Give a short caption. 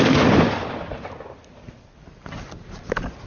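A single shot from a Steyr Scout bolt-action rifle in .223 Remington.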